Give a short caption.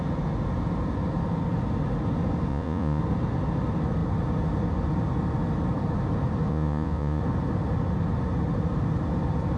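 Cabin noise inside an Airbus A320 in flight: a steady rush of airflow and low engine hum.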